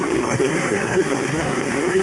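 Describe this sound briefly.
Machinery of a grape destemming and sorting line running steadily: a continuous mechanical rumble from the conveyor and its motors, with a few light clicks.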